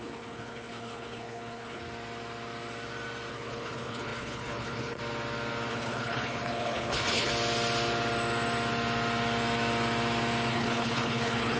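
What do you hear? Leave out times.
Steady electric-motor and hydraulic hum of an automatic metal-baling and wrapping line.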